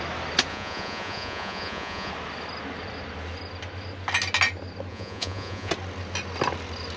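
Steady rushing of a river, with an insect chirping in quick regular pulses about three times a second, a low hum that grows louder about three and a half seconds in, and a few sharp clicks.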